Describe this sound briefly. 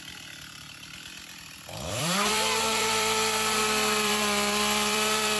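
Gas-powered two-stroke chainsaw idling low.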